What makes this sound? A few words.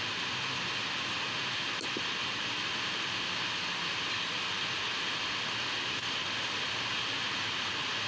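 computer mouse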